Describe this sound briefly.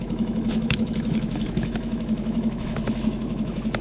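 Small boat's outboard motor idling steadily.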